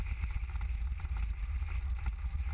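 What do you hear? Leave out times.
Steady low rumble and hiss of a Mango velomobile rolling along an asphalt road, heard from a camera mounted on its shell, with wind on the microphone.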